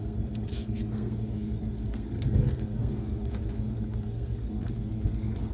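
Wire whisk stirring thick cake batter in a glass bowl: soft wet squelching with small ticks of the wires against the glass, a little louder about two seconds in. The batter is being loosened with added oil and melted butter. A steady low hum runs underneath.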